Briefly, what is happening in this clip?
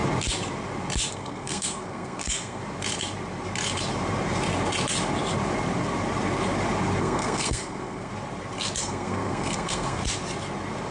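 Knife blade clicking against a metal plate as a red onion is sliced and diced, in sharp, irregular strikes over a steady background noise.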